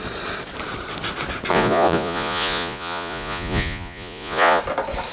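A large cardboard monitor box being worked open by hand: low rustling with three sharp clicks, two close together about one and a half seconds in and one near the end.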